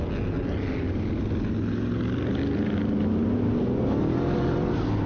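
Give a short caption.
Sand rail engine running hard, its pitch rising and falling again and again as the throttle changes over the dunes, over a continuous rushing noise.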